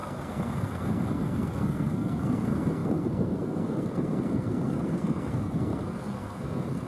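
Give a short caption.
Ford tractor engine running as the tractor moves off pulling a mounted plough.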